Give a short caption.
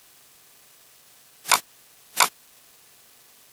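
Computer mouse clicks: about twenty short, sharp clicks at irregular intervals, several in quick pairs, with dead silence between them.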